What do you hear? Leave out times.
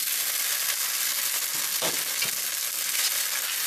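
Thin carrot-and-oat arepas frying in a non-stick pan.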